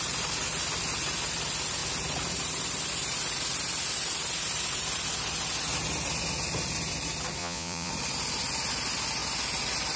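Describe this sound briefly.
Homemade bandsaw sawmill running at full speed, its blade ripping through teak: a loud, steady machine noise whose hiss brightens and dims a few times.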